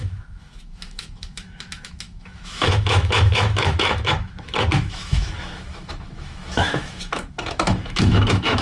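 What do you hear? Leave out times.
DeWalt cordless drill/driver driving screws through a plastic ABS fuse block into a wooden board.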